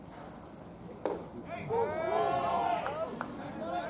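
A baseball pitch smacking into the catcher's mitt: one sharp pop a little over a second in. Several voices then call out over each other.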